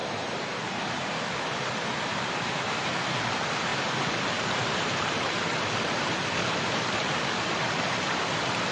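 Floodwater pouring at tremendous speed through a breach in a riverbank: a steady roar of rushing, churning water.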